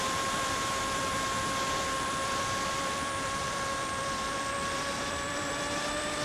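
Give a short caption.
FPV drone's electric motors and propellers heard from the onboard camera, a steady whine over rushing air noise.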